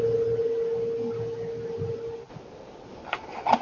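A faint, steady pure tone that slowly fades away about two and a half seconds in, followed by near silence.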